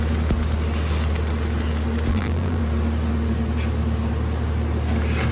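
Stick (shielded metal arc) welding on steel plate: the arc crackles and hisses, breaks off about halfway through, and is struck again near the end. A steady low hum runs underneath.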